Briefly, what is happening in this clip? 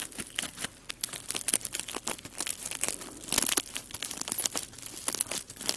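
Close crinkling and crackling.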